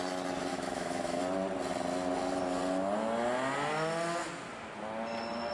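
Electric city tram rounding a curve in the rails, giving a loud pitched squeal of several tones at once. The pitch wavers, climbs about two and a half to three and a half seconds in, then drops off and settles into a steadier tone near the end.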